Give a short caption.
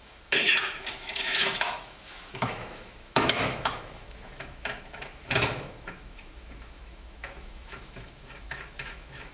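Steel parts of a common rail injector clamping device clicking and clanking as the fixture is adjusted by hand: scattered sharp metal clicks.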